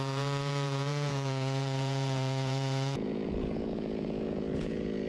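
Two-stroke chainsaw at full throttle cutting eucalyptus wood: a loud, steady engine note that stops abruptly about two and a half seconds in, after which the saw keeps running more quietly at a higher, rougher note.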